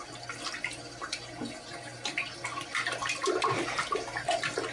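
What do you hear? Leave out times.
Water in a toilet bowl splashing in irregular spells as a Bengal kitten paws and slaps at it, while the bowl is swirling from a flush.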